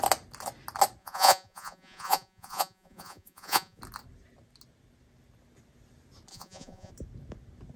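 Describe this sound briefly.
Bearded dragon crunching and chewing food pellets.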